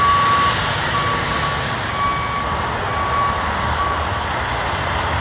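Backup alarm of a heavy tank truck beeping about once a second while it reverses, over the steady running of the truck's diesel engine.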